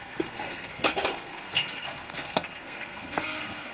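Sheep and lambs bleating, with a few sharp knocks.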